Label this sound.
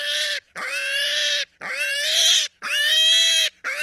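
pig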